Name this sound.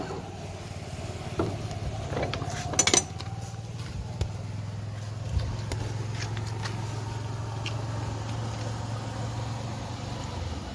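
engine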